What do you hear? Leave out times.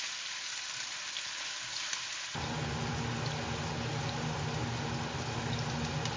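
Chopped onions sizzling in hot oil in a pot while a spatula stirs them, with light scrapes against the pan; the onions are being fried toward light golden.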